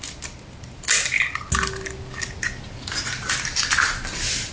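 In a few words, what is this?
egg cracking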